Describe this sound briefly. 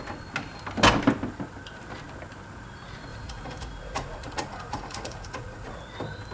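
Scattered clicks and knocks of hands handling parts inside an open desktop computer case, around the expansion-card slots.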